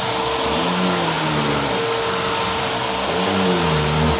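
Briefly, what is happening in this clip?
Bagless upright vacuum cleaner running on a rug: a steady whine over a rushing airflow.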